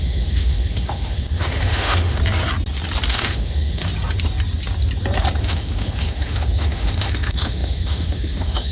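Aluminium foil crinkling and rustling in several short bursts as a foil-wrapped parcel is handled and opened, with a few light clicks, over a steady low hum.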